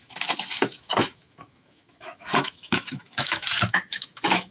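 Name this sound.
pack wrapper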